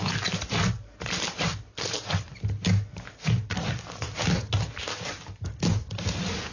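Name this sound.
slime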